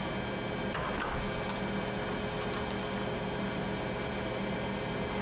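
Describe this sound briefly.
Small benchtop wood lathe running with a steady motor hum while a pen blank is worked on it by hand.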